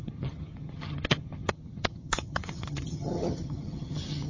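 A handful of sharp clicks and taps, loudest about a second in, as a slab of clay is cut freehand with a needle tool on a wooden block. Underneath is a steady low rumble of room noise, and a faint murmur of a voice comes near the end.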